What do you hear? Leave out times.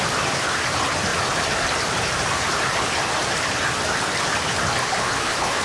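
Heavy rain falling steadily, a dense, even patter of drops with no break or change.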